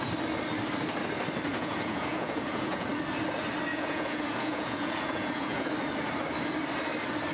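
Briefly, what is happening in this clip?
Double-stack container and trailer cars of a freight train rolling past close by: steady, loud noise of steel wheels on rail, with faint high squeals from the wheels.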